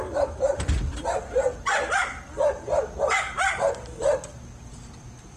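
Neighbour dogs barking over a backyard fence: a rapid string of barks that stops about four seconds in, with a low thump about half a second in.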